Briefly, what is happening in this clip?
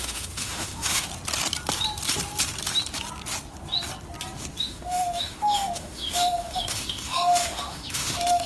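Small hand scraper scratching and chopping through dry, crumbly soil in irregular strokes, with a couple of sharper knocks. Birds call in the background throughout, in short repeated notes and higher chirps.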